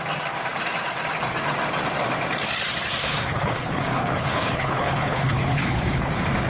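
Engine of a steel ferry barge running steadily, its stern propeller churning the water, with the low rumble growing a little stronger in the last couple of seconds. A short hissing burst comes about two and a half seconds in, and a sharp knock near the end.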